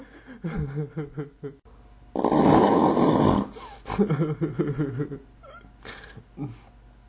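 A man's voice making strained, rapidly pulsing wordless vocal sounds, broken about two and a half seconds in by a loud harsh rasping cry lasting about a second, then more of the pulsing sounds.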